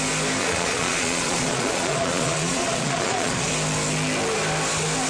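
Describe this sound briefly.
Monster truck's supercharged V8 engine running at fairly steady revs, its note dipping and picking up again a few times, over loud arena noise.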